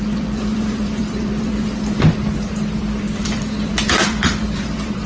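Cardboard packaging of a speaker box being handled as its tabs are pulled and it slides open: several sharp knocks and taps, a cluster of them about two-thirds of the way in, over a steady low hum.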